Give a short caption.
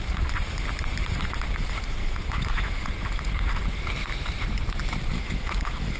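Footsteps crunching in fresh snow, a steady run of short irregular crunches.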